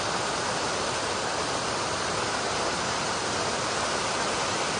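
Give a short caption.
Creek in heavy flow rushing and splashing over a rock ledge and stones, a steady, loud rushing of white water close to the microphone.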